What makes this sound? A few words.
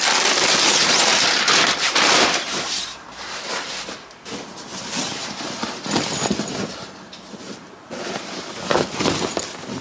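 plastic packaging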